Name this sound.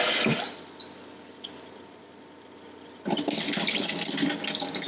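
faucet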